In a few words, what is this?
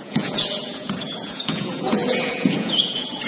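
basketball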